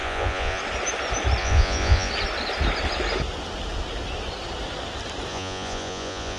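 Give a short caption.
Outdoor river ambience: a steady wash of moving water with wind gusting on the microphone.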